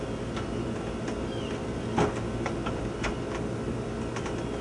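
Scattered light knocks and clicks of a wooden 2x10 header being handled and pressed against the wall framing, the loudest knock about two seconds in.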